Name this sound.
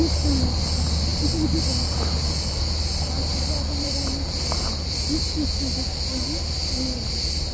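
insects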